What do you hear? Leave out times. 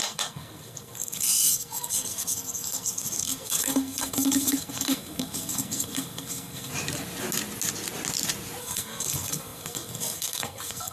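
Plastic pop tubes being stretched, bent and squeezed by hand, their corrugated ribs snapping open and shut in rapid, irregular clicks and crackles. The clicking stops abruptly late on, leaving only a faint steady hum.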